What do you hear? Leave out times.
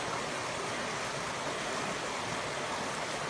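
The Mattock River, a small river, running steadily over rocks in a shallow stretch: an even, continuous rush of flowing water.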